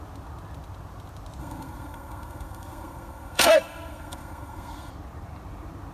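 A 55 lb mulberry-and-bamboo laminated yumi loosed once about three and a half seconds in: a short, sharp twang of the bowstring on release, ringing briefly.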